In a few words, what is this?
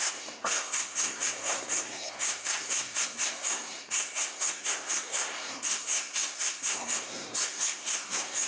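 breathing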